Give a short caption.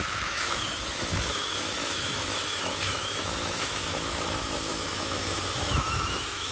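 Power saw cutting into a tree stump. The motor's tone holds a steady pitch while it runs free and sags and wavers as it bites into the wood.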